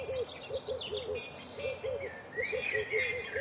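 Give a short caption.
Bird calls.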